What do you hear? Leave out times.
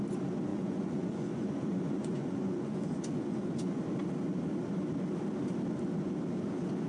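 Steady cabin noise of an Airbus A340-600 airliner in flight: an even, unbroken roar of engines and airflow, heaviest in the low-mid range.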